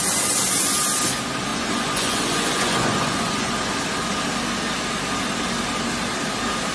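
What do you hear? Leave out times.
DB-720/1220 automatic plastic vacuum forming machine running.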